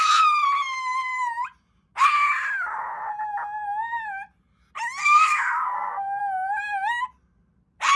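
Small dog howling: four long howls, each starting harsh and settling into a wavering, falling tone.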